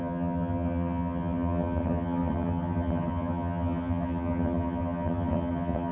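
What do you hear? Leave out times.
Chinese diesel heater starting up after being switched on by remote.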